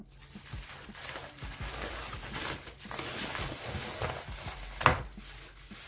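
Aluminium foil crinkling and rustling as it is handled and peeled off the base of a metal cake ring, with one sharp knock about four and a half seconds in.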